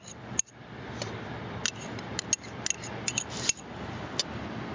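Metal spoon clicking and tapping against a cup and a plastic mixing bowl while fried onions are scraped out into the bowl: a dozen or so sharp, irregular clicks over a steady background hiss.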